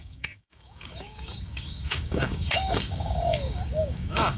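Birds calling and chirping, with a couple of sharp knocks about two seconds in and again shortly after. Near the start there is a brief gap of near silence.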